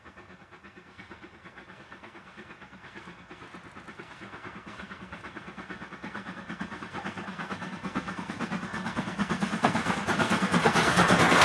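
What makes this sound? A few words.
train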